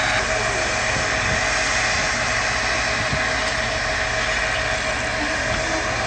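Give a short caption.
Heavy diesel machinery (tracked excavators and a dump truck) running steadily.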